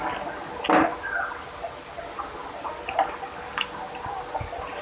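A single sharp knock about a second in, a small shaker bottle being set down. It is followed by faint scattered clicks and squishes of fingers mixing rice and curry on a steel plate.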